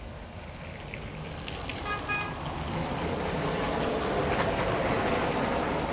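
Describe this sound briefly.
Steady low traffic rumble.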